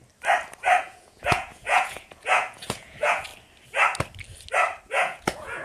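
Pet dog barking repeatedly, about two short barks a second, ending in a longer drawn-out sound near the end.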